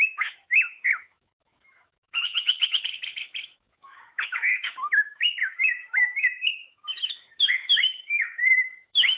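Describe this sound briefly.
Cucak ijo (green leafbird) singing: long runs of quick, varied whistled and chattering phrases.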